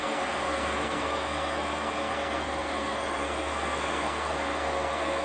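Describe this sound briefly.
Vax Platinum Power Max carpet washer running steadily while cleaning a carpet: a loud, even motor rush with a steady whine.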